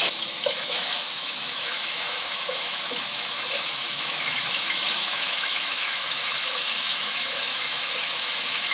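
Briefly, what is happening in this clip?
Hot oil sizzling in an aluminium pot with garlic-ginger paste and whole spices frying in it, stirred with a slotted spatula.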